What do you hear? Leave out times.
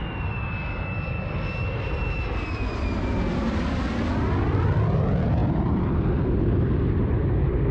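Fighter jet engine running with a high whine as the jet passes low on final approach.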